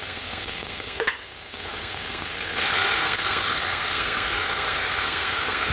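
Minced meat sizzling in hot oil in an aluminium pot as spoonfuls are dropped in. A metal spoon clinks once about half a second in, and the sizzling gets louder about two and a half seconds in.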